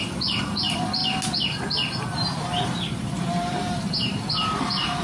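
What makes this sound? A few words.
bird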